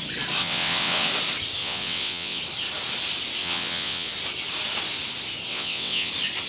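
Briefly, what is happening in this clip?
Steady high-pitched hiss of outdoor background noise.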